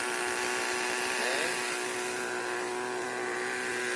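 Small nitro glow-fuel model engine running steadily at a high-pitched buzzing idle.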